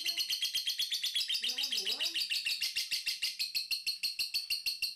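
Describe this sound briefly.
Lovebird ngekek.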